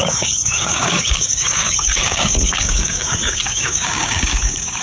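Chorus of insects, cicadas or crickets, making a steady high-pitched buzz, with faint scattered rustles and clicks.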